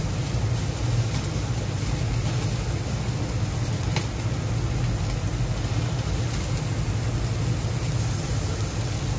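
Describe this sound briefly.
Commercial gas grill, which also takes charcoal, running under skewered meat: a steady low burner rumble with a sizzling hiss over it. A few light clicks come as skewers are picked up and turned on the grate.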